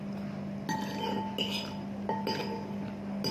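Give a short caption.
Metal spoon and fork clinking and scraping against a bowl in irregular taps while scooping up the last of a meal. A steady low hum runs underneath.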